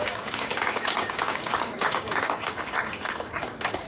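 A crowd applauding with many quick handclaps, thinning out near the end.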